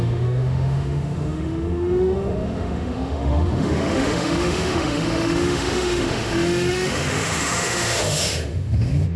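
Turbocharged Toyota 2JZ straight-six in a Holden VH Commodore wagon accelerating hard down a drag strip, its engine note rising and falling as it pulls away. About a second before the end the sound cuts sharply to a steady, lower engine hum heard inside a car's cabin.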